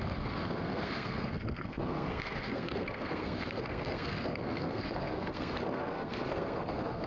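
Strong wind blowing across the camera microphone: a loud, steady rushing rumble with no breaks.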